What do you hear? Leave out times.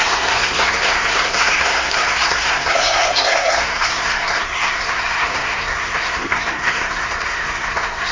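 Audience applauding at length in a small room, with a few short cheers rising over the clapping.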